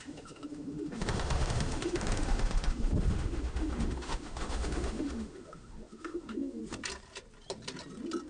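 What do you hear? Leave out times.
Domestic pigeons cooing, many at once, a continuous low warbling chorus.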